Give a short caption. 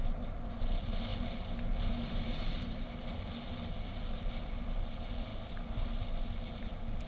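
A steady engine drone with a low hum and wind noise, as heard on board a moving vehicle.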